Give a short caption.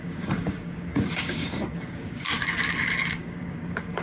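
Eating ice cream: a scatter of small sharp clicks and smacks.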